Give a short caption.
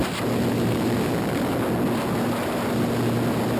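Freefall wind rushing loudly over a camera microphone during a tandem skydive.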